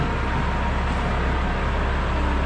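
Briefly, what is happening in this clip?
Fermec loader's diesel engine running steadily, its pitch rising and falling with the throttle as the loader carries and dumps corn-stalk bedding, with a few sharp knocks from the loader and bucket.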